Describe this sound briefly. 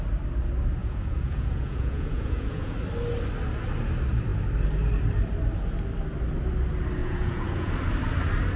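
Street traffic ambience: cars running past on the road beside the sidewalk, a steady low rumble with a few brief clicks and knocks.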